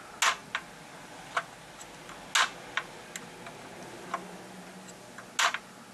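Small sharp clicks of a 1:18 scale die-cast KITT model car being handled, its opening doors being worked: three louder clicks about two to three seconds apart, with fainter ticks between.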